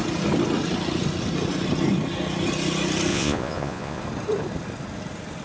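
Hero HF Deluxe motorcycle's small single-cylinder engine running at a steady cruise under the rider, with a rushing noise over it that drops away about three seconds in.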